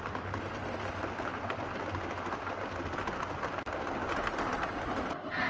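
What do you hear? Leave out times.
7mm-scale model train running past on its track: a continuous rumble with a low hum and many small clicks from the wheels on the rails.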